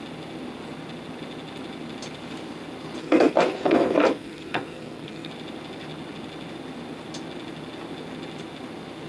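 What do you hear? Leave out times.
Needle-nose pliers and a screw working a wire loop on an old fuse box's screw terminal: faint scattered metal clicks over quiet room tone.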